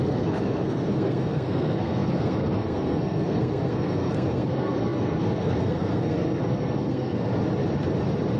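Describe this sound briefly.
Steady engine and airflow noise inside the cabin of a Boeing 777 jetliner on descent, an even rushing roar heard from a window seat beside the engine.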